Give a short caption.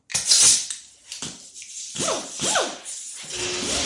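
Close handling noises: a series of brief rustles, scuffs and knocks as a person moves about and picks up tools.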